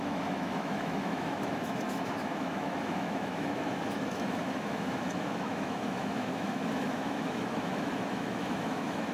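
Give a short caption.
Caterpillar 320C tracked excavator's diesel engine running steadily as it digs with its hydraulic arm and bucket.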